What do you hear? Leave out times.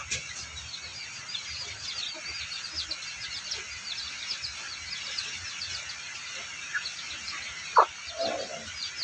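A hen and her young chicks calling: the chicks peep steadily in many short, high, falling chirps, and a few louder single calls stand out.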